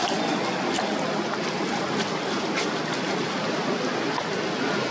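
Steady rushing outdoor background noise with scattered faint clicks, and one sharp click a little before the end.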